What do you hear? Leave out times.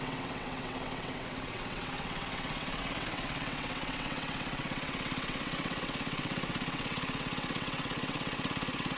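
2021 Aprilia RS 125's single-cylinder four-stroke engine idling in neutral on its stock exhaust.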